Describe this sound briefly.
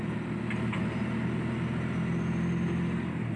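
Auto-rickshaw's small engine running, heard from inside the open passenger cab. Its pitch drops and climbs back several times as the rickshaw slows and picks up speed again.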